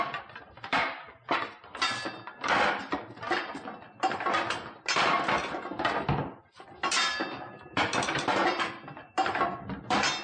Weapons/Tools Taken off Rack
Sounds of weapons and tools layered to suggest several people gathering tools or weapons off a rack, or some kind of industrial activity.
hoe, Medieval, polearms, spear, Sword, Swords, tools